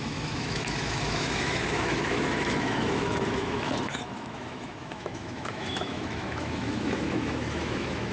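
A nearby motor vehicle engine running, its low rumble swelling and easing twice, with a few short clicks and rustles of a cardboard box being opened by hand.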